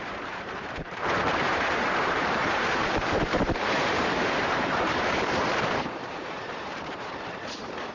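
Road noise of a car driving at speed, with heavy wind noise on the microphone that turns much louder for about five seconds before dropping back.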